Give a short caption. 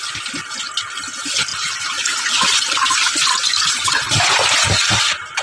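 Running tap water splashing over hands and button mushrooms in a stainless steel sink. Several sharp knocks come as the washed mushrooms are put into a plastic bowl.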